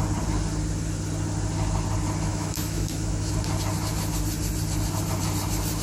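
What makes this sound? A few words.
pencil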